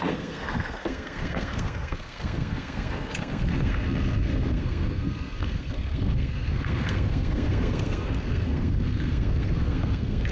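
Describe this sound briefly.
Wind buffeting the action camera's microphone as a YT Capra Uncaged 9 mountain bike rolls downhill, its tyres rumbling over wooden boardwalk planks and later over dirt. Scattered sharp clicks and knocks from the bike over the bumps.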